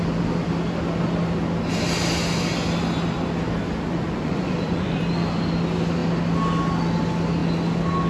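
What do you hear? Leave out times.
Tobu electric commuter train standing at the platform with its doors open, its onboard equipment humming steadily.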